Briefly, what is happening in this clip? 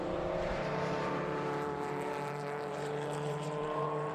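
Sports cars driving past at speed on a race circuit, among them an Audi R8 with its 5.2-litre V10: engine notes rise and fall as the cars accelerate and go by, with a few abrupt cuts from one pass to the next.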